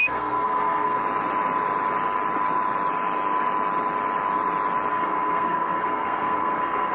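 A short single Quindar beep, about a quarter second long, just after the start, marking the end of a Mission Control transmission. It is followed by steady radio-link hiss with a faint constant tone running under it.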